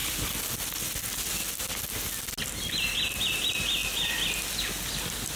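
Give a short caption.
Pancake batter sizzling as it is poured onto a hot, oiled steel griddle over a wood fire, a steady frying hiss.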